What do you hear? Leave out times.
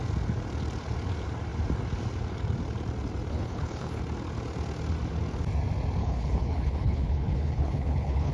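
Light single-engine propeller airplane's piston engine running steadily.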